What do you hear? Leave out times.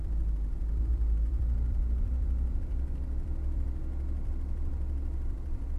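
Truck engine running while driving, heard from inside the cab as a steady low rumble.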